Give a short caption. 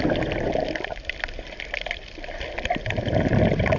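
Muffled water sloshing, heard underwater through a waterproof camera housing.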